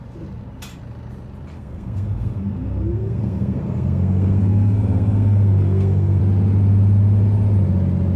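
Isuzu Erga city bus's four-cylinder turbodiesel pulling away from a standstill, heard from inside the cabin. A sharp click comes about half a second in. The engine note rises about one and a half seconds in and then runs loud and steady under acceleration, with a faint high whine over it.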